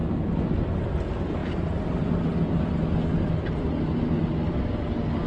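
A 115 hp outboard motor running steadily at trolling speed, a low even hum, with wind buffeting the microphone and water washing along the hull.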